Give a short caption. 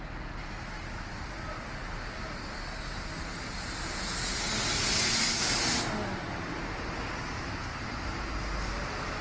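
Idling bus engines with a steady low rumble.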